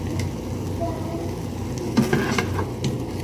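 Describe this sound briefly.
Chicken pieces sizzling steadily in hot oil in a non-stick frying pan while a metal spoon scoops them out.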